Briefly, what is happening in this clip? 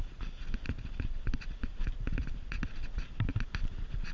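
Mountain bike jolting down a rough grass track: a fast, irregular clatter of knocks and rattles from the bike over the bumps, with a low rumble of wind on the microphone.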